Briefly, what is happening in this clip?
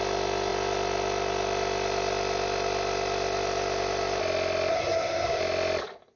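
A series of light clicks and taps as the air chuck is fitted and handled.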